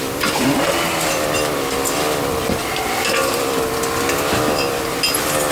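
Light metallic clinks and knocks from a stainless-steel chimney flue section being handled on a metal ladder, with one sharp, louder metal knock near the end. Under them runs a steady low hum that wavers slightly in pitch.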